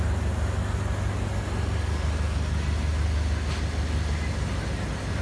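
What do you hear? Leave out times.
Diesel engine of a Nepal Railway DEMU (diesel-electric multiple unit) power car running with a steady low drone as the train pulls slowly out.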